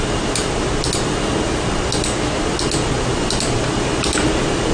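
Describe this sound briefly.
Computer mouse clicking: a dozen or so faint single and double clicks at irregular spacing.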